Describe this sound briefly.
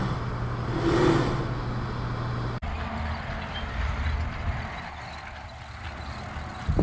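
A collaborative robot arm's joint motors whirring in swells as the arm moves, over a steady low hum.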